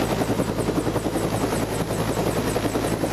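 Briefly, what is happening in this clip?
Landed helicopter running close by, its engine and rotor making a loud steady noise with a fast, even pulsing beat.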